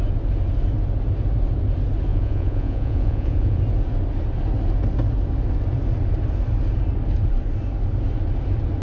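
Car driving at a steady speed: a constant low rumble of engine and tyre noise that does not change.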